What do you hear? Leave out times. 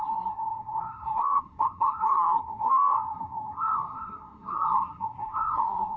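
Zebra doves (perkutut) singing.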